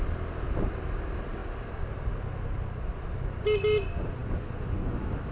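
Steady low rumble of a vehicle riding along a street, with a single short horn toot about three and a half seconds in.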